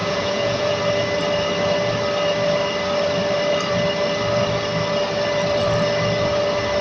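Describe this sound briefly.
Metal lathe running with its chuck spinning while a tool turns a mild steel workpiece: a steady machine drone with several held tones.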